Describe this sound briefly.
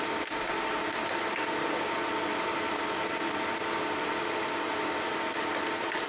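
LCD projector's cooling fan running with a steady hum carrying several fixed tones.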